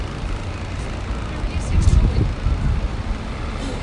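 City background sound: a steady low rumble with faint voices of passers-by and a few soft ticks.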